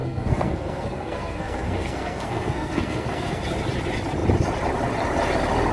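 Diesel engine of a concrete mixer truck with a pump boom, running steadily as the truck pulls out and drives off, growing slowly louder.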